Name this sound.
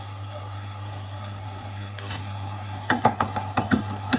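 juice extractor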